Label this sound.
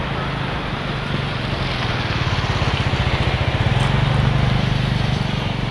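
vehicle engine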